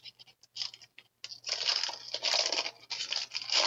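Foil trading-card pack wrapper torn open by hand, crinkling, with louder tearing bursts about one and a half seconds in, again a second later, and near the end.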